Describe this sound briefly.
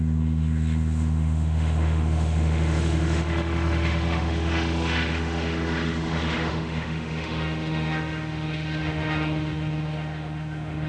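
Light propeller aircraft engine running steadily at high power.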